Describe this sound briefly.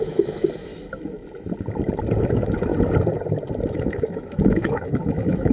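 Scuba regulator breathing heard underwater.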